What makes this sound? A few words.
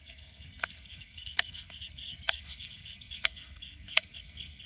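knocks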